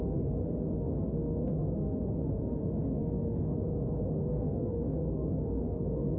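Steady in-flight cabin noise of an Airbus A321neo heard from a window seat: a dense low rumble of airflow and its Pratt & Whitney PW1100G geared turbofan engines, with a steady hum.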